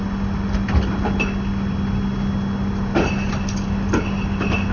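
A patio door opening and the metal frame of a folding camp chair clattering as it is carried out: light clicks, then a cluster of sharp metallic rattles from about two and a half seconds in, over a steady hum.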